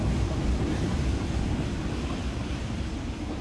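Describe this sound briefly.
Freight train rolling past and moving away, its rumble fading steadily.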